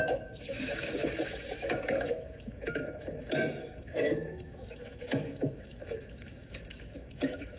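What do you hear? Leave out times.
Water running into a kitchen sink, with irregular clinks and knocks of dishes and utensils being handled, heard as played back from a TV.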